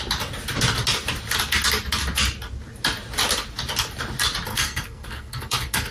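Typing on a computer keyboard: a quick, irregular run of key clicks with short pauses between bursts.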